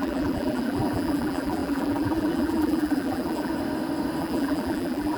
Sound effects > Vehicles
13tram intown
A tram is passing by in the city center of Tampere. Recorded on a samsung phone.
city, traffic